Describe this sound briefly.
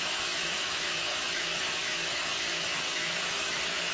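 Ryobi half-inch impact wrench hammering continuously at a steady rate as it drives a long lag screw down into a wooden log.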